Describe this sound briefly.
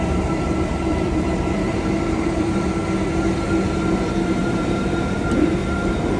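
Panama Canal electric towing locomotive running along its rails beside the lock, a steady hum with a thin high whine.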